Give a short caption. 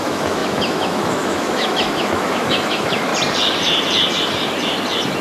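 Outdoor ambience.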